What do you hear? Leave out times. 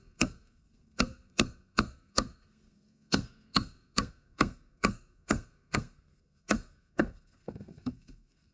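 Axe chopping into a log held down by hand.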